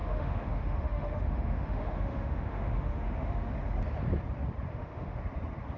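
Wind buffeting the microphone: a heavy, irregular low rumble, over a steady hum of distant city traffic.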